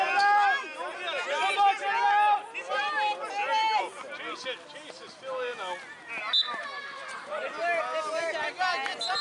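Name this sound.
voices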